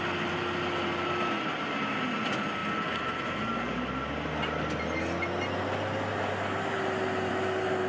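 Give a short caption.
A New Holland T7.220's six-cylinder diesel engine running steadily under load, pulling a Claas Cargos 9500 forage wagon while its pickup gathers cut grass.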